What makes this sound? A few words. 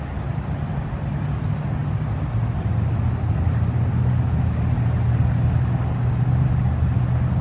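engine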